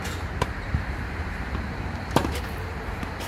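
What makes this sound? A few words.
tennis ball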